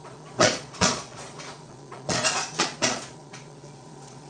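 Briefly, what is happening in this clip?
Kitchen clatter: sharp knocks and clinks of bowls and utensils being handled.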